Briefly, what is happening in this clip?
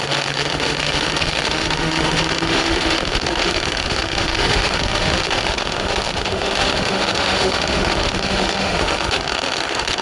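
Racing kart engine at race pace, heard onboard.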